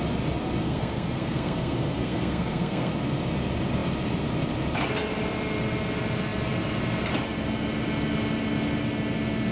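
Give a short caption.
Bale packaging line running: the roller conveyor and film-wrapping machinery make a steady machine noise.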